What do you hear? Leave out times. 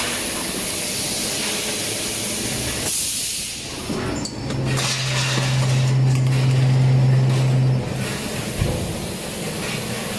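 Injection moulding machine running a mould test of an eight-cavity PLA cup mould: a steady machine hiss and hum.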